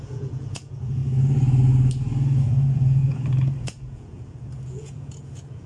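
A capacitor's leads being desoldered from a circuit board with a soldering iron and a spring-loaded solder sucker: a sharp snap about three and a half seconds in as the sucker fires, with a lighter click about half a second in. A steady low hum runs under it and grows louder in the middle.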